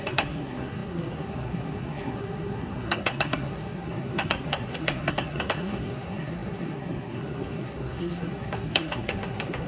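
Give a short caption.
A steady low machine drone.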